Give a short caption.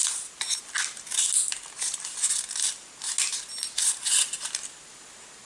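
Origami paper rustling and crackling as it is handled and opened out along its existing creases.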